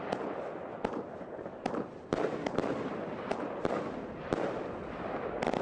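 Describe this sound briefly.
Kamuro Kiss fireworks battery, a 500-gram, 25-shot cake of breaking shells, firing: a rapid string of sharp shot and burst bangs over a continuous rushing noise.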